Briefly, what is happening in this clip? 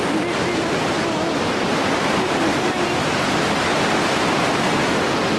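Steady rushing of a river or falls in the gorge.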